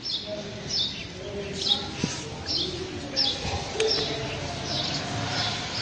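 A small bird chirping a short, high note over and over, very evenly, about once every two-thirds of a second, over a faint murmur of voices.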